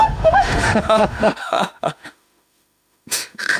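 A man chuckling and laughing over voices and street noise, which stop abruptly about a second in; after a short silence, a few brief chuckles.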